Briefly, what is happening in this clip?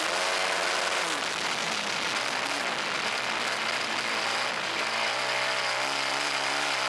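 Yamaha flat-track motorcycle engine running hard, its pitch rising and falling.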